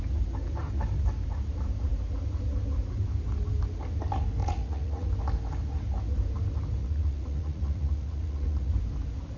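Rabbits chewing raw vegetables: many small, irregular crunching clicks, over a steady low hum.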